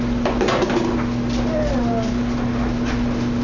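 Lid of a top-loading washing machine being lifted, a few knocks and clatters about half a second to a second in, over a steady low hum.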